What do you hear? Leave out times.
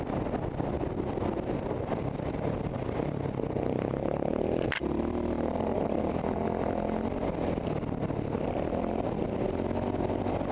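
KTM single-cylinder four-stroke enduro motorcycle engine heard from the rider's helmet, revving up and down while riding a sandy dirt trail.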